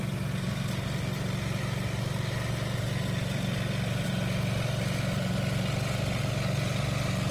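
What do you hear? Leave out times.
Small petrol engine of a Hako Sweepmaster P800 walk-behind sweeper running steadily with an even, low drone as the machine sweeps.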